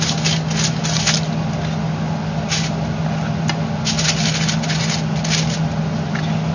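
Clear plastic gloves and aluminium foil crinkling in short, irregular rustles as small fish are handled and laid on a foil-lined baking tray, over a steady low hum.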